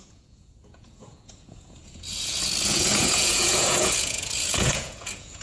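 Bicycle coasting down a dirt roll-in: a freewheel hub ticking, then a rush of tyre noise on dirt that swells about one and a half seconds in, with two sharp knocks near the end.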